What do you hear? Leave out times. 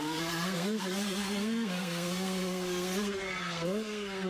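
Kawasaki KX125 motocross bike's 125 cc single-cylinder two-stroke engine ridden hard, its pitch climbing and falling over and over as the throttle opens and closes through the gears.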